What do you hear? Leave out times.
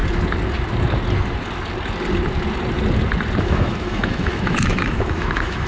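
Wind on the microphone and steady road rumble from riding a bicycle along a busy city road.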